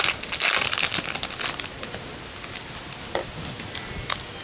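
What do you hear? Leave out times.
Trading-card pack wrappers crinkling and being torn open by hand.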